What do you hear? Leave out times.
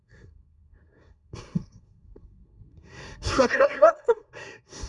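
A person in a fit of laughter.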